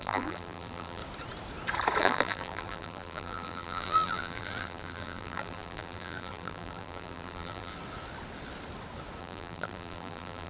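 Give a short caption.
A hooked trout splashing and thrashing at the surface of a shallow stream while being played on a rod.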